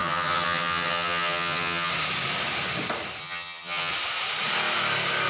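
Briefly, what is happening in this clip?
Workshop machinery running steadily with a constant whine over a low hum.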